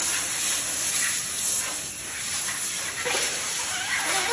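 Steady loud hiss at a rubber molding press, with a few short squeaks from about three seconds in as moulded rubber grommets are pulled from the open mold.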